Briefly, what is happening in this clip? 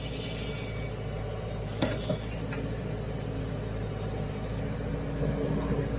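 Branson compact tractor's diesel engine running steadily while its backhoe digs soil, with scattered sharp clanks and scrapes from the bucket and boom.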